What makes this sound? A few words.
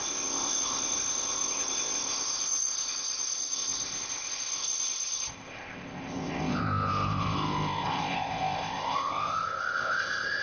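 fire truck siren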